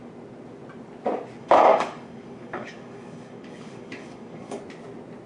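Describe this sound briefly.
A utensil knocking and scraping against a mixing bowl and a glass baking dish as a thick casserole mixture is scraped out and spread, in scattered clunks and clinks.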